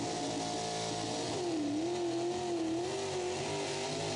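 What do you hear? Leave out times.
Modified pulling-truck engines running at high revs under load while dragging a weight-transfer sled.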